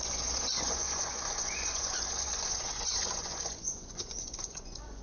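Water being poured into a small plastic bird bath in a cage, a steady splashing patter that stops about three and a half seconds in. A few soft splashes and flutters follow as the myna steps into the water to bathe.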